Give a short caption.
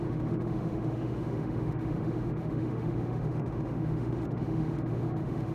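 Steady low mechanical hum of the room, with nothing else standing out.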